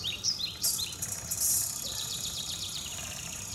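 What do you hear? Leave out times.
Siku Control radio-controlled tipper truck unloading.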